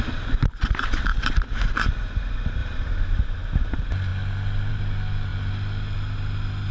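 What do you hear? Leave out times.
ATV engine running at low trail speed, with knocks and rattles as the machine rides over rough ground.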